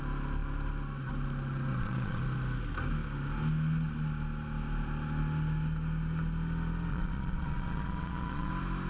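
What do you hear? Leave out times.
Honda NT700V Deauville's V-twin engine running while the bike is ridden, with wind noise over it. The engine's pitch drops sharply a handful of times and climbs or holds steady in between, as the rider works the throttle and gears.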